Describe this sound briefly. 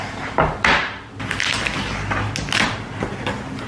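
Plastic and cardboard packaging being handled and opened: crinkling and rustling with several sharp clicks and knocks.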